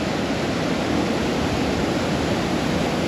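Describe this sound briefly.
Waterfall pouring down stepped rock ledges: a steady, even rush of falling water.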